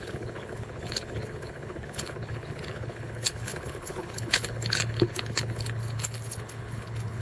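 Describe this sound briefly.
Knocks and rattles in a small boat as a hooked bass is landed and handled on the line.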